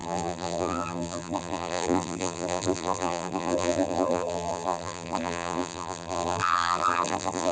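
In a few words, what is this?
chicken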